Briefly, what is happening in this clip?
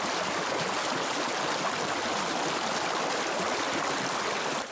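Shallow rocky creek running over stones and small cascades, a steady rush and babble of water.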